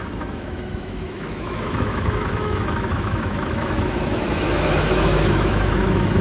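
Small Japanese bench drill press's electric motor running, its belt and stepped pulleys turning, growing louder from about one and a half seconds in and then holding steady; it runs smoothly and quietly.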